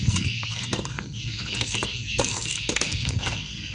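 A string of small clicks and knocks from hands handling the series test bulb's holder and the meter leads, over a low hum. A steady, repeating high chirping runs in the background.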